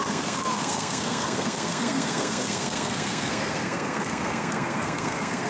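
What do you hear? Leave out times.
Steady outdoor city ambience: an even hiss of distant traffic and street noise.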